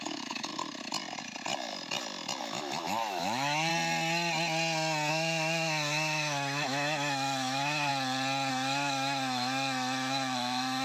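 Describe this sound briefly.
Chainsaw running at full throttle, cutting into the base of a large tree trunk.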